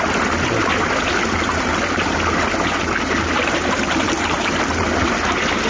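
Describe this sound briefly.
Water pouring and splashing into a large metal pot as whole dressed chickens are rinsed in it, a steady rush of running water.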